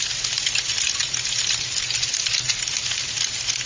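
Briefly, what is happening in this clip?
Falling snow pattering: a dense, steady crackle of fine ticks, with a faint low hum underneath.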